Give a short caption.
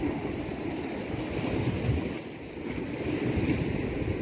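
Sea waves washing and swelling against a rocky shoreline in a steady surge and ebb.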